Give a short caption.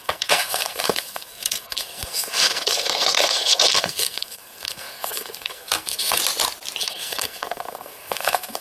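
Plastic wrapping being torn and crumpled off a Blu-ray case.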